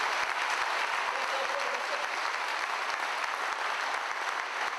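A rally audience applauding, loud and steady.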